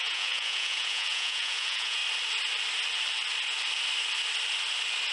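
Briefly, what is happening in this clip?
Homemade bandsaw sawmill cutting along a log: the band blade hisses steadily through the wood while the mill's gas engine runs under load. Loud and unbroken throughout.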